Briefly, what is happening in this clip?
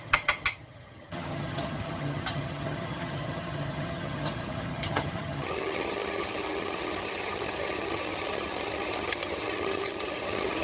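A big aluminium pot of cavatelli at a rolling boil on the stove, with two brief clatters of chopsticks against the pot.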